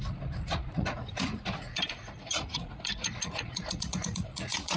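Rapid, uneven metallic clicking from hand work on a steering box housing clamped in a vise, coming much faster from about three seconds in.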